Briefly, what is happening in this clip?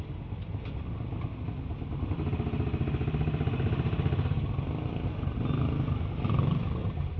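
A motorcycle engine running close by.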